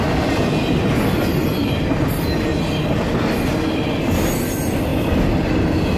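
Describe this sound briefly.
Double-stack intermodal container cars rolling steadily past at a grade crossing: a continuous rumble and clatter of steel wheels on rail.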